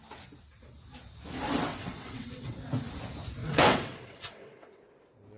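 Mossberg pump-action shotgun fired once about three and a half seconds in, a single sharp shot, followed half a second later by a fainter clack. A voice starts up near the end.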